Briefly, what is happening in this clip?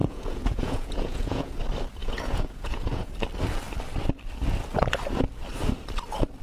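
Hard ice being crunched and chewed in the mouth: a dense, irregular run of sharp cracks and crunches as the ice breaks between the teeth.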